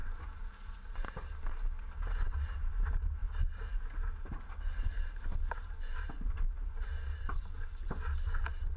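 Muffled low rumble with scattered knocks and bumps: handling noise of a firefighter's helmet-mounted action camera as he moves.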